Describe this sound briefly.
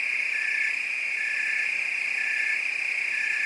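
Crickets trilling in a steady, unbroken chorus.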